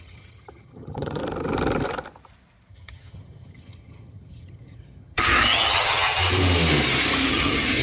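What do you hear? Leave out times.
Harbor Freight Bauer 6-inch electric DA sander.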